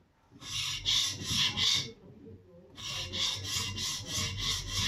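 Steel plane iron rubbed back and forth by hand on a coarse diamond sharpening plate, a rasping scrape with each stroke. It is grinding back to the edge to raise a burr. There is a short run of strokes, a pause of about a second, then a longer even run at about four strokes a second.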